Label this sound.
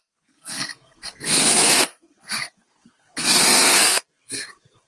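kinetic sand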